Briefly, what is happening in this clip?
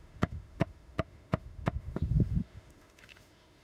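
Cleaver chopping raw chicken on a wooden board: a quick run of sharp knocks.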